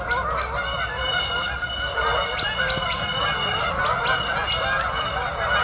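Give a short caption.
A dense flock of waterfowl calling continuously, many short calls overlapping into an unbroken chatter.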